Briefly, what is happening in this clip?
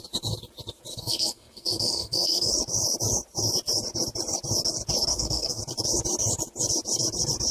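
A small steel clipper blade is rubbed back and forth on a 4000-grit Norton waterstone under light to medium finger pressure, giving a steady scraping of strokes.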